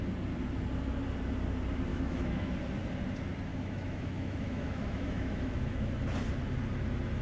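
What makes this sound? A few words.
engine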